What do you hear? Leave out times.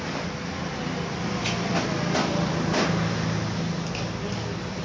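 Workshop background of a steady low hum.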